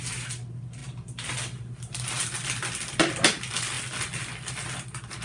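Hands pressing and kneading soft modelling clay on a tabletop: irregular rustling and rubbing handling noises, with two sharper knocks a little past halfway.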